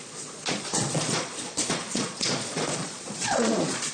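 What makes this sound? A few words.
puppy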